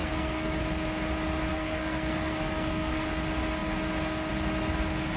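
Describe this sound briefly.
Steady background hum with a faint hiss, holding one level throughout.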